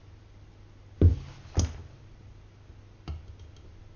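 Workbench handling knocks during desoldering: two sharp knocks about half a second apart, then a fainter one a second and a half later.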